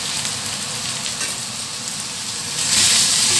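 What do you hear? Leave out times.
Fried rice and freshly added soaked seaweed sizzling in a stainless steel wok.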